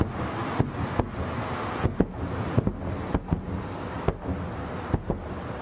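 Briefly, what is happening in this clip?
Aerial fireworks shells bursting at a distance: an irregular, rapid run of sharp bangs, some close together in clusters, over a steady background noise.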